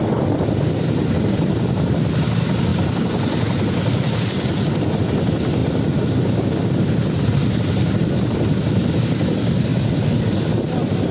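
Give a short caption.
Boeing Vertol 234 Chinook tandem-rotor helicopter running on the ground, a loud, steady rush of turbine engines and turning rotors that does not change.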